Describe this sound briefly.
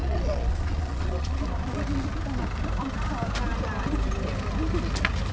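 Outdoor street ambience: people's voices in conversation over a steady low rumble of a car engine.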